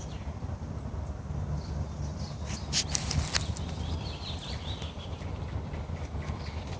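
Outdoor ambience through a phone's microphone: a steady low wind rumble, two sharp clicks a little over half a second apart about three seconds in, and faint bird chirps after them.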